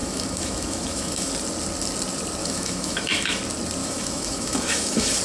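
Hot oil with cumin seeds sizzling steadily in a nonstick frying pan as chopped ginger is added, with a couple of light ticks a little past halfway. Near the end a wooden spatula starts stirring and the sizzle gets louder.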